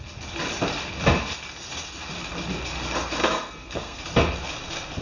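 Paper wrapping of a takeaway snack rustling and crinkling as it is opened by hand, with a few sharp knocks, the loudest about a second in.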